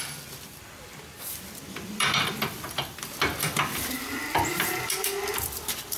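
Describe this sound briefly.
A wrench and 7/8-inch socket clicking and clinking on the top ball-joint nut of a Dana axle steering knuckle as it is tightened to 100 foot-pounds.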